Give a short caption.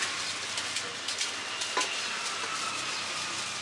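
Steady street noise with passing traffic, broken by scattered sharp clicks of a crinkle-cut knife slicing fruit into a steel bowl.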